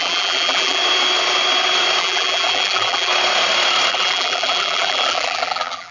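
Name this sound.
hand mixer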